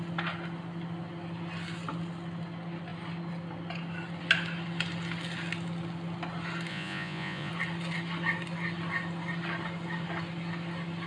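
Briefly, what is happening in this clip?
Oil sizzling under a bajra (pearl millet) roti on a hot iron tawa, over a steady low hum.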